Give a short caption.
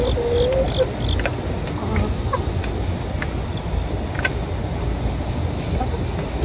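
Hens clucking a few times while pecking at a hanging dish of food, with scattered sharp pecking clicks. Insects trill steadily in the background.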